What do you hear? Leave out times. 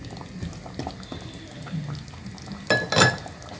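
Wooden spoon stirring chicken and carrot stew in a pot of broth, with liquid sloshing and small knocks of the spoon against the pot.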